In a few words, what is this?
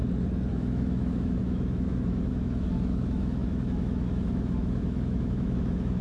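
motorcycle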